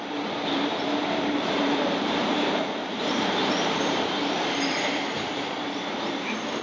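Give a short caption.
Busy exhibition-hall din with a steady droning hum through most of it and faint high squeaks now and then.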